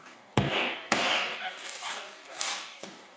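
Two sharp hammer blows on a tool set against a car windscreen, a little over half a second apart, each followed by the crackle and crunch of the glass breaking up, with a further crunch near the end.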